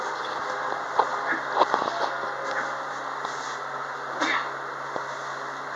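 ThyssenKrupp hydraulic elevator car travelling down, heard from inside the car: a steady hiss with a faint hum, a few light clicks, and a louder knock about four and a half seconds in.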